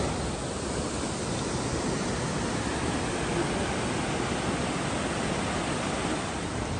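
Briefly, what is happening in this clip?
Rushing whitewater of the Sinks, a cascade on the Little River, pouring over boulders as a steady hiss.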